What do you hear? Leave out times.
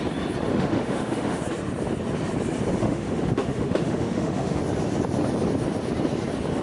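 Metre-gauge steam-hauled train heard from an open carriage window: the steady rumble and clatter of the carriages' wheels on the track.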